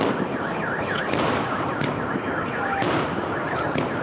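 Aerial firework shells bursting overhead, with sharp bangs about once a second over continuous crackling. Under them, a car alarm sounds a rapid, repeating down-and-up sweeping tone.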